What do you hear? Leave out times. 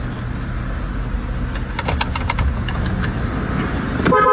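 A 2003 Dodge 1500 pickup running at a low idle, heard from inside the cab, with a few switch clicks.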